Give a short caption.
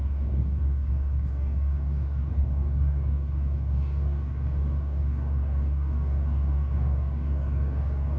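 Motor grader's diesel engine running steadily under load as it grades gravel, a low drone that grows slowly louder as the machine approaches.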